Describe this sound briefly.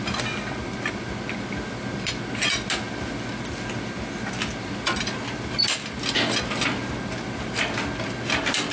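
Scattered metal clanks and clinks of steel parts and tools being handled and knocked together, some ringing briefly, over a steady low hum.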